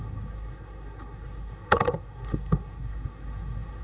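A sharp click on the car's bodywork about two seconds in, followed by two softer knocks, over a steady low rumble.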